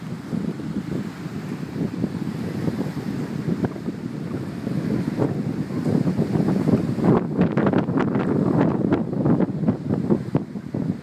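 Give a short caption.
Fifty-mile-an-hour straight-line wind buffeting the microphone in loud, uneven gusts, over choppy lake waves washing against the shore and dock.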